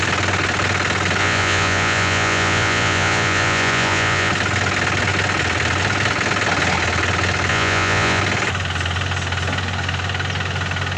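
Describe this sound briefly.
Diesel engines of a JCB 3DX backhoe loader and an HMT 3522 tractor running steadily while the backhoe digs and loads soil.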